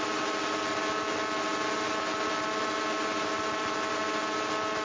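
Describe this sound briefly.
Piper Cherokee's piston engine and propeller running steadily at taxi power, heard from inside the cockpit as an even drone with a constant pitch.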